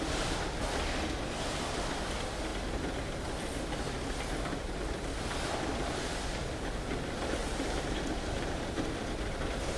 Sint-Jans-Molenbeek, Belgium - Rain on skylight, vacuuming indoors
We were having coffee downstairs when a massive thunderstorm struck outside. I put the recorder under the skylight and it recorded the last moments of the downpour, mixed with the sounds of the building being cleaned with a vacuum cleaner. The FoAM space being cleaned inside and out. Recorded just with EDIROL R-09 recorder.
België - Belgique - Belgien, European Union, 19 June 2013